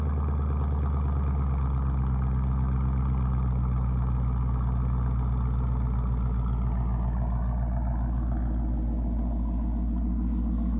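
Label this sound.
car engine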